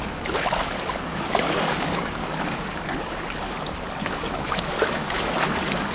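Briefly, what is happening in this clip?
Small waves lapping at a rocky lakeshore, a soft steady wash, with a few faint scattered clicks and scrapes.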